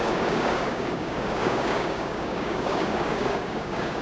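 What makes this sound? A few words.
sea waves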